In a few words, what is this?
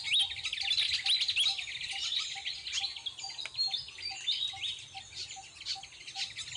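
birds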